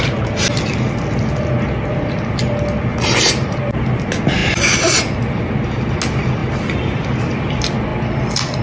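Eating and table-handling sounds: scattered short clicks and scrapes of a spoon and plastic food containers, with two brief hissy rustles a little past the middle.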